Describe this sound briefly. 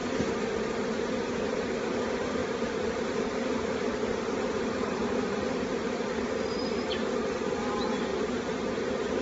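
Honeybees humming steadily around an open hive, a dense low buzz.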